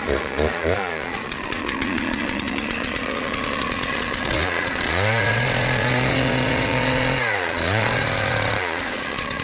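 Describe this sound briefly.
Stihl MS660 Magnum two-stroke chainsaw pull-started.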